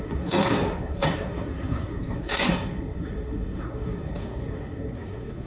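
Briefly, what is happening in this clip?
Metal cutlery clicking against a ceramic plate and against each other as a fork and spoons are picked up.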